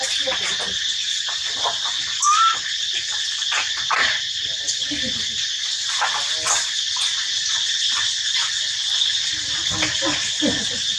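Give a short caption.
Steady high-pitched drone of an insect chorus.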